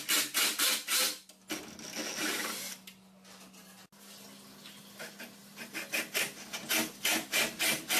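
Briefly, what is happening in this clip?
Cordless DeWalt XR combi drill with a flat wood bit boring into the edge of a wooden door, a rapid rasping chatter of the bit cutting wood.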